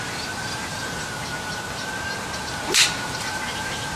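A 5-iron striking a golf ball on a short half swing for a low punch shot: a single sharp click about three seconds in.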